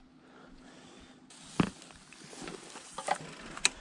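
Mostly quiet, then a sharp click about two seconds in and a few lighter clicks and rustles as a mountain bike is set moving again on a grassy trail.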